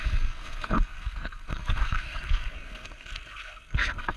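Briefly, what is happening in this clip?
Seawater sloshing and splashing around a floating shark-diving cage at the waterline, with many irregular knocks and thumps.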